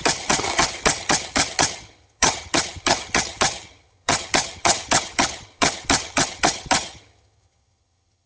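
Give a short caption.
Suppressed 5.56 AR-15-style rifle firing through a Huxwrx Flow 556K suppressor.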